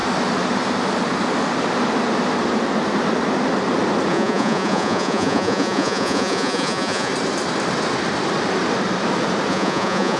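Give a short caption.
Freight train with tank wagons passing through.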